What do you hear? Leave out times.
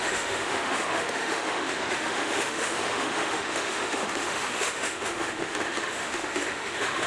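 Loaded container wagons of a freight train rolling past, their wheels clattering steadily over the rail joints with a rushing rattle.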